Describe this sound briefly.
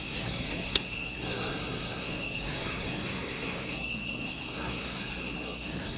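Night chorus of crickets and other insects, a steady, rapidly pulsing high chirring.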